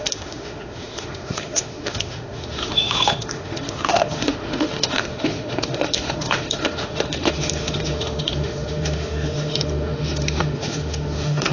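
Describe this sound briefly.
Close-miked wet chewing and biting of soft stewed meat eaten by hand, full of irregular mouth clicks and smacks.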